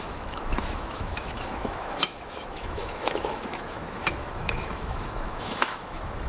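Metal spoons clinking against enamel soup bowls as several people eat, light scattered clinks every second or so, the sharpest one about two seconds in, over a faint steady hiss.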